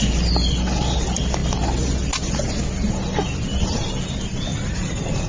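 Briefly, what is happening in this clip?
Riverbank ambience.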